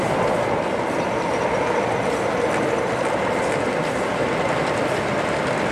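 O gauge (7mm scale) model train of coaches rolling past on the layout track, wheels clicking over the rail joints, over a steady, even background noise.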